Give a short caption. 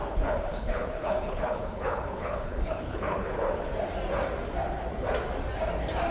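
A dog barking repeatedly in short, irregular yaps, with people's voices around it.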